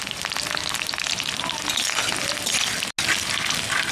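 Hot oil in a wok sizzling and crackling around freshly added fried papaya pieces and spices, with many sharp pops. The sound cuts out abruptly for an instant about three seconds in.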